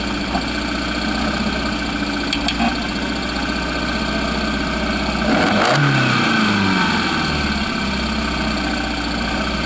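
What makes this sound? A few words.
car engine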